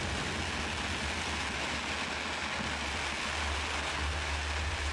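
Fireworks display: a steady, dense wash of crackling over a constant low rumble.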